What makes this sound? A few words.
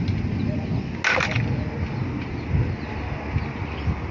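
call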